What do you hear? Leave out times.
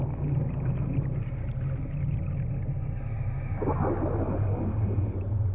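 Scuba divers exhaling through their regulators.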